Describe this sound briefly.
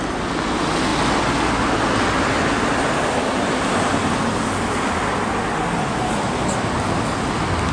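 Steady road traffic close by: cars, vans and a truck passing one after another, with tyre noise and engine hum that swell and fade as each goes by.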